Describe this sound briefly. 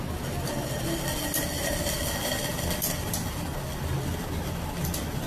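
A few light clicks and clinks from a glass test tube held in a metal test tube holder while it is heated over a micro burner, over a faint steady background noise.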